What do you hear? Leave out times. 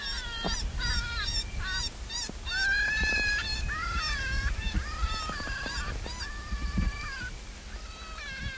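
A flock of geese honking, many overlapping calls in quick succession over a low rumble.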